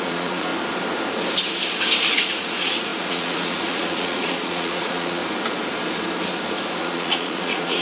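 Wok cooking over a high-flame gas burner: a steady burner roar with sauce sizzling. A metal ladle scrapes and clinks against the wok, most noticeably about one and a half seconds in and again near the end.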